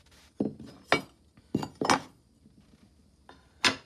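About five sharp clicks and clacks of hard objects knocking together as a caster mount plate and a plastic speed square are positioned and handled against a wooden base.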